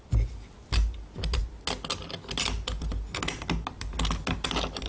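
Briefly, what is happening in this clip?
Gravity boot's metal latch and clasp being handled and fastened: a run of irregular sharp clicks and knocks, metal on metal.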